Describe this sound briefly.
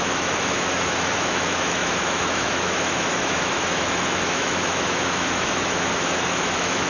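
Steady rush of wind over a camera mounted outside under the wing of a Cessna 205 in cruise flight, with the steady drone of its six-cylinder piston engine and propeller as faint low tones beneath. The sound does not change.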